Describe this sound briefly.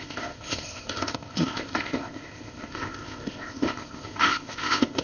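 Hands rustling through pink shredded packing filler and packaging while unwrapping a boxed doll: scattered small scratches and crinkles.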